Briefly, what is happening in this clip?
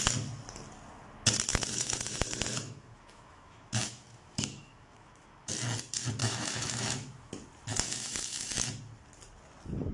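Stick welding a steel pipe elbow joint.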